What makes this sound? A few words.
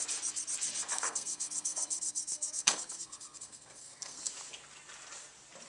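marker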